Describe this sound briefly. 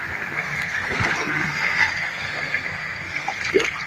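Small waves washing onto a pebble beach.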